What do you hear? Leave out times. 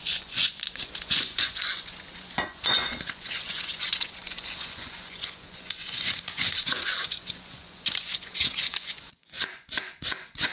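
Hands sloshing and squeezing rehydrated soy meat in a glass bowl of water.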